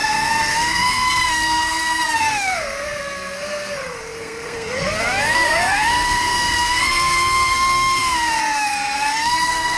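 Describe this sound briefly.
Whine of a 4-inch FPV quadcopter's brushless motors (BetaFPV 2004 3000kV on 4S) and HQProp three-blade props, steady and high.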